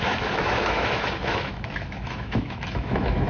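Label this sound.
plastic bag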